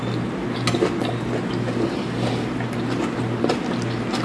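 A person chewing food quietly, with a few faint small clicks, over a steady low hum.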